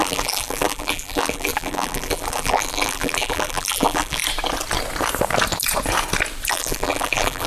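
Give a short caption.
Chewing and biting into large pan-fried dumplings: a dense run of short, sharp, wet clicks of the mouth and food.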